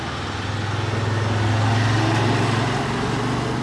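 A low engine hum that swells to its loudest about two seconds in, then fades.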